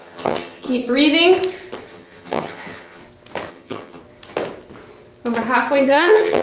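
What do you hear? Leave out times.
Sneakers landing on a studio floor during side-to-side lateral jumps.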